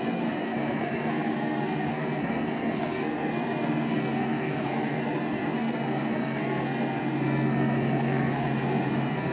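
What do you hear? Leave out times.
A machine running steadily: a constant low hum at an unchanging pitch, with an even hiss over it.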